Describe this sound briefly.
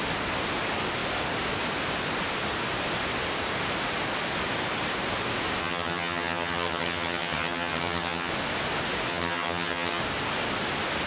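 Steady hiss from a blank stretch of the old video transfer: even recording noise with no other sound in it.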